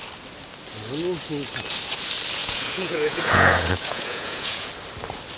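Leafy branches and undergrowth rustling and swishing as people push through the brush, with a couple of short voice sounds about a second in and around three seconds in, the second followed by a louder burst.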